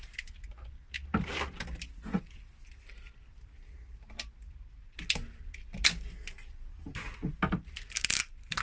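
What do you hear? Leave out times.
Corrugated plastic split conduit being handled, making irregular rustles and clicks.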